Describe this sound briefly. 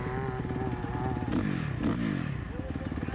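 A dirt bike's single-cylinder four-stroke engine running close by, with a fast, even pulse.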